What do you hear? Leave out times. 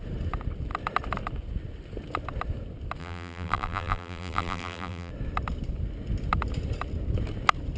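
Mountain bike ridden fast down a dirt singletrack, recorded on the bike: a steady low rumble of wind and tyres, with frequent irregular clattering knocks and rattles from the bike over bumps.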